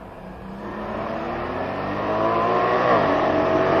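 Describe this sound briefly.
Drag race launch: a Nissan GT-R and another performance car accelerate hard from the line, engine pitch climbing through each gear and dropping at three upshifts. The sound cuts off abruptly.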